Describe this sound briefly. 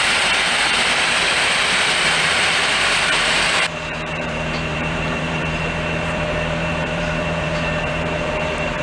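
Ship's engines droning steadily under a loud rushing noise, heard on deck in pack ice.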